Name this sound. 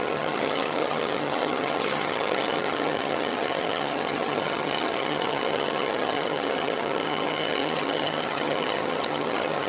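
mortiser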